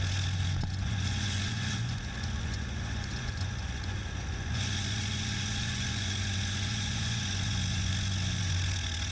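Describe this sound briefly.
BVP-1 tracked infantry fighting vehicle driving over rough ground: its diesel engine running loud, its pitch stepping up and down as the driver changes speed.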